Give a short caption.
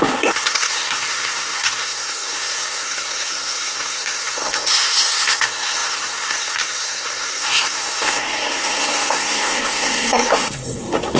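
Irregular metallic clinks and knocks as the rusty parts of a bench drill press are handled and knocked while it is taken apart by hand.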